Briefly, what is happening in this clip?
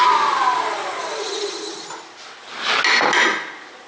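A wood lathe spins a dry elm bowl while a turning tool cuts away the tenon at its base: a loud, steady cutting hiss of the tool on the wood over the lathe motor's whine.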